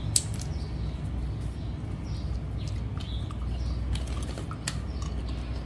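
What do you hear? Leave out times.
A puppy nosing and mouthing a piece of fruit on a tiled floor: scattered soft clicks and mouth smacks.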